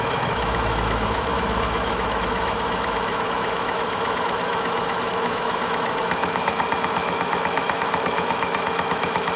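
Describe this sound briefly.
Vertical milling machine running, its cutter milling gear teeth into a steel shaft held in a dividing head.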